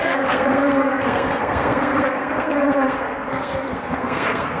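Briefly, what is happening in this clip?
Many honey bees buzzing around an opened hive during a honey harvest: a steady, dense hum, with a few brief knocks.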